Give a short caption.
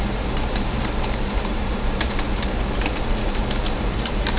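Keyboard keys clicking irregularly as a username is typed, over a steady low hum and hiss.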